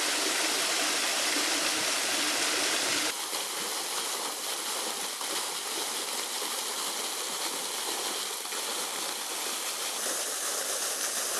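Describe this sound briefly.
Water of a small stream spilling over rocks in low cascades: a steady rushing splash.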